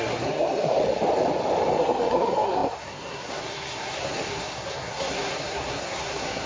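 Quad bike engine running while it is ridden, louder for about the first three seconds and then dropping to a lower steady level.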